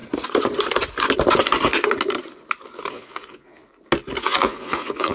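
Clear plastic blister packaging crinkling and clicking under the fingers as sellotape is picked and peeled off it, in quick irregular clicks and rustles, with a short quiet pause about three and a half seconds in.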